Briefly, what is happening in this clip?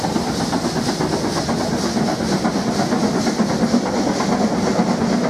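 Double-headed steam train passing: LMS Jubilee 4-6-0 45690 Leander and 8F 2-8-0 48151 working hard, with rapid exhaust beats and hissing steam from the cylinder drain cocks.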